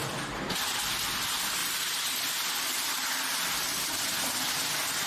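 RG-56120E plastic granulator grinding up a PP plastic pallet: a loud, dense grinding noise that swells within the first second as the pallet goes in, then holds steady.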